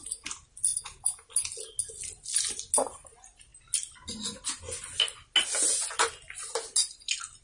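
Close-up eating sounds: mouth-closed chewing and lip smacks, with the squish of fingers mashing rice on a steel plate, heard as a string of faint, irregular little clicks.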